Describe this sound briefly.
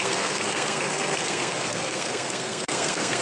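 Fast river water rushing over rocks, a steady even rush.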